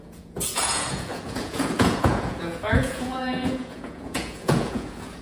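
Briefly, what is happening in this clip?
Cardboard shipping box being cut open and pulled apart by hand, with rustling of the cardboard flaps and a series of short knocks and scrapes.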